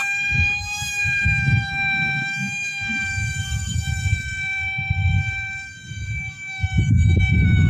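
Electric motor and propeller of a battery-powered homemade model aeroplane giving a steady high whine that drops in pitch near the end. A low rumble of wind on the microphone runs underneath and is loudest in the last second or so.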